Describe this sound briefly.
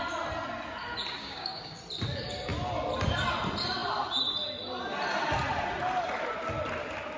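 Basketball bouncing on a wooden sports-hall floor, repeated knocks echoing in the large hall, under indistinct voices from players and spectators.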